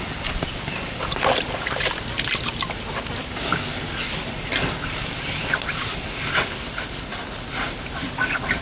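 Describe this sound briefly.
Small wood fire crackling and popping in quick, irregular snaps, with birds calling now and then in the background.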